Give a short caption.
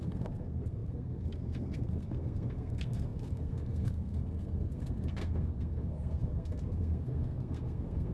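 JR West 485 series electric limited-express train running, heard from the driver's cab: a steady low rumble of the motors and wheels on the rails. Several sharp clicks stand out as the wheels cross rail joints and points.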